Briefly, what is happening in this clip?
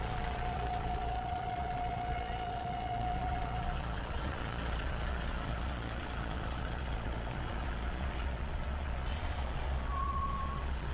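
1963 Massey Ferguson 35X's 2.5-litre three-cylinder diesel engine running steadily under load while pulling a two-furrow mounted plough.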